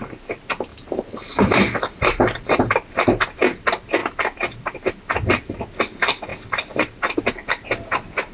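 A person eating with chopsticks: a quick, irregular run of small clicks and chewing sounds, loudest about one and a half seconds in.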